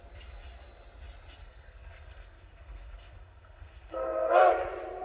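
Narrow-gauge steam locomotive whistle sounding about three and a half seconds in. It is a loud chord of several notes that bends up in pitch as it opens, then holds steady. Before it there are only the faint rumble and clicks of the approaching train.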